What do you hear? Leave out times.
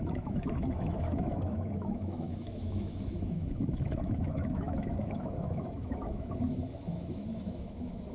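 Scuba diver breathing through a regulator underwater.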